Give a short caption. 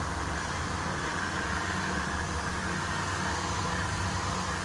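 Tornador air-powered cleaning gun blasting compressed air and cleaning fluid against a car's cloth headliner.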